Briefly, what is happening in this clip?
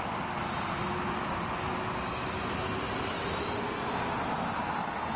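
Airbus A330 jet engines running with a steady rushing noise and a faint high whine.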